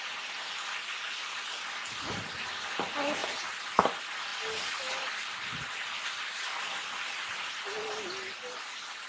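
Steady faint hiss with a few light clicks, the sharpest about four seconds in, and several short faint low tones.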